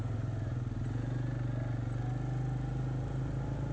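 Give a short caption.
ATV engine heard on board, running steadily as the quad rides along a dirt trail.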